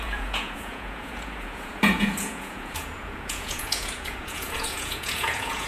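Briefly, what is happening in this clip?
Liquid pouring from one plastic bottle into another plastic bottle.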